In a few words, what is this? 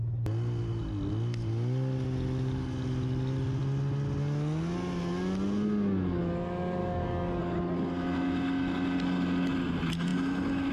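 snowmobile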